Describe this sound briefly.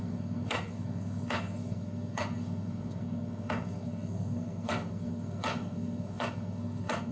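Chef's knife chopping carrots on a wooden cutting board.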